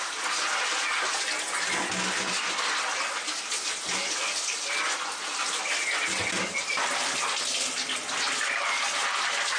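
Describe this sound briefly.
Tap water running into a stainless-steel kitchen sink as vegetables are rinsed, with a couple of knocks as vegetables are set into a metal mesh colander.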